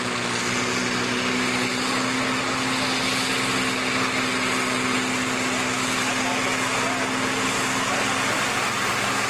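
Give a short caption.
Volvo BM farm tractor's diesel engine held at full power under heavy load as it drags a weight-transfer sled in a tractor pull, a steady loud note.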